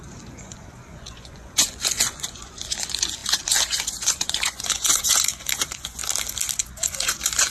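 Foil wrapper of a Pokémon booster pack crinkling and cards being handled. Short irregular crackles begin about one and a half seconds in and build to a louder burst of crinkling near the end.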